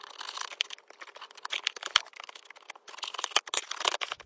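Scissor blade slicing through the clear tape seals on a cardboard LEGO box, a crackly run of small clicks and scratches.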